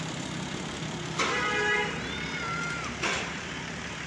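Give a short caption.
Bull Power 565 Turbo tractor's diesel engine idling steadily.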